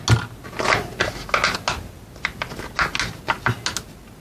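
Small clicks and crinkles from the plastic Kinder Joy shell, its foil seal and the toy capsule being handled, irregular and stopping near the end.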